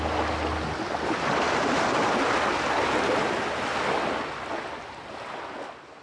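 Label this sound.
ocean waves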